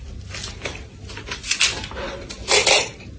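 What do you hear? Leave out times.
Irregular light clicks and knocks on and off.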